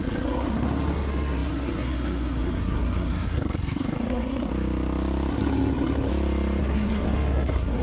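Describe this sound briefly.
ATV engine running under throttle as the quad is ridden, its pitch dipping and rising again several times as the rider eases off and gets back on the gas.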